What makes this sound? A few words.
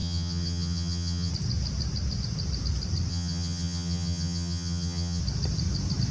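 insects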